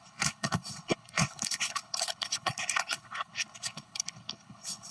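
Bone folder scraping along the folds of cardstock to crease them, a run of short dry scraping strokes and paper rustles, with two sharp taps about a second apart near the start.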